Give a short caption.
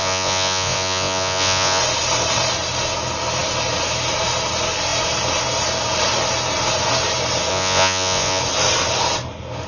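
Oxy-fuel cutting torch giving a loud, steady hiss as its cutting-oxygen jet burns through thick steel on an old hydraulic cylinder rod-end pin support.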